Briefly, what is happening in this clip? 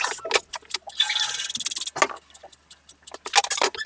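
Rapid, irregular clicks, knocks and clinks of food and kitchenware being handled at a counter, sped up in fast motion.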